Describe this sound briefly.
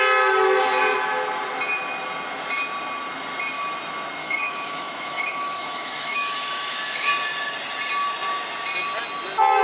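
Norfolk Southern diesel freight locomotives' air horn sounding a long blast.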